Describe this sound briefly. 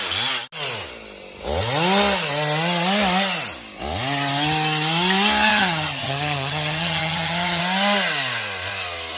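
Two-stroke chainsaw cutting into the base of a tree trunk, the engine revving up and down as it is throttled, with short dips between cuts.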